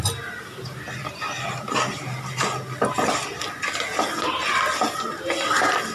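Wooden spatula stirring and scraping thick gram-flour, sugar and ghee batter in a pan, in faint, irregular strokes.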